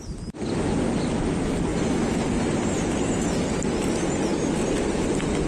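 Steady wind noise buffeting the microphone outdoors, starting abruptly under half a second in, with a few faint bird chirps above it.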